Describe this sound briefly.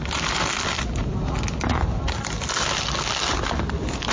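Thin clear plastic bag crinkling and rustling in hand as it is pulled open and off a fried catfish, in a series of bursts.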